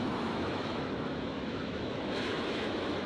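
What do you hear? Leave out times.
Jet engines of an ITA Airways Airbus A350 spooling up for takeoff.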